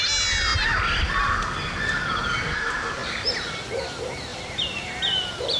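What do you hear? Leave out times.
Birdsong from several wild birds.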